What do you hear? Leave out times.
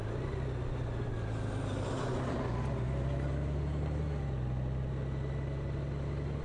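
Touring motorcycle's engine running at a steady road speed, with wind and road noise, heard from the rider's seat.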